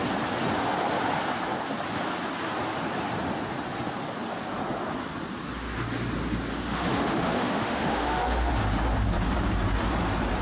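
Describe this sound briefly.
Ocean surf in the intro of a chillout track: two long swells of breaking-wave noise.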